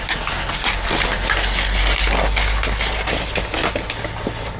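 Rustling and irregular crackling of a large paint-by-numbers canvas sheet being handled and rolled.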